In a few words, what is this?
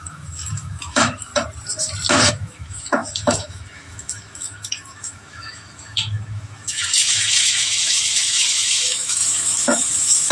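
water tap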